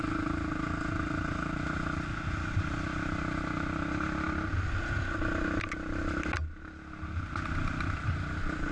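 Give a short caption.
Quad bike engine running and revving as it is ridden along a bumpy dirt trail, with clattering knocks from the machine over the bumps.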